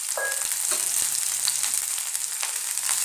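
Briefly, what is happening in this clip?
Green bell pepper strips sizzling in hot oil in a kadhai, with a steady frying hiss. A slotted steel spatula stirring them clicks and scrapes against the pan now and then.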